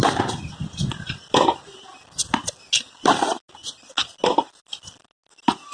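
Tennis ball struck by rackets and bouncing on a hard court during a baseline rally: a string of sharp pops a second or so apart, with fainter footstep and bounce taps between them.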